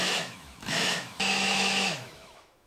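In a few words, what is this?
immersion blender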